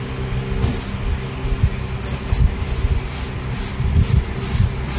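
A brush scrubbing a tarnished silver chain coated in cleaning paste: after a couple of quieter seconds, short rubbing strokes come about two a second.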